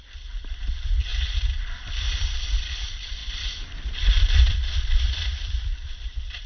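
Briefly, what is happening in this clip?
Skis scraping and hissing over packed snow at speed, with wind buffeting the action camera's microphone as a low rumble.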